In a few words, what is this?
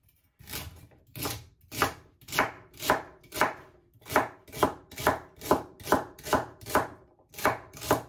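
knife chopping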